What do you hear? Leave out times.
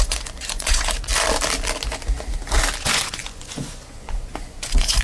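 Foil wrappers of 2017 Panini Donruss Optic baseball card packs being torn open and crinkled by hand, in repeated bursts with short pauses between.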